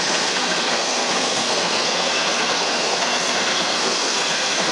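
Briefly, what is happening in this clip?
Union Pacific freight train of empty intermodal flatcars rolling past, a loud steady noise of wheels on rail and rattling empty cars.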